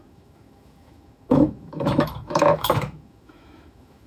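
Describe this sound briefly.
Metal tools being handled at a mini metal lathe: light clinks and rattles.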